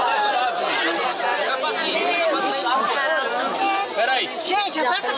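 A crowd of many people talking at once, their voices overlapping without a break.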